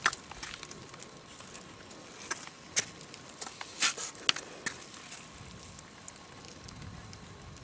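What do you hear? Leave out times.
Scattered sharp clicks and crackles at uneven intervals over a faint steady hum.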